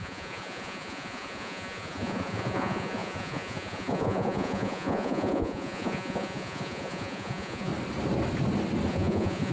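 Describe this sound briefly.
Thunderstorm: steady heavy rain with long rolling rumbles of thunder that swell and fade several times.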